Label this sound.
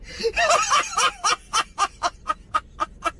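laughter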